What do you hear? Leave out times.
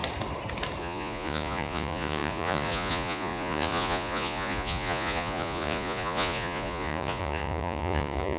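Heavy rain pelting an eave and the body of the recording phone, a dense patter full of sharp individual drop hits.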